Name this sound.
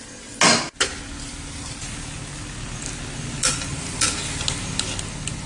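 kitchen utensils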